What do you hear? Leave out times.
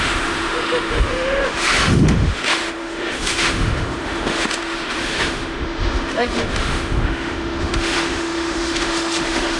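Skis scraping over tracked snow with wind rushing across the microphone as the skier heads down a steep slope.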